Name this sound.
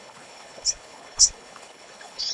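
seedeater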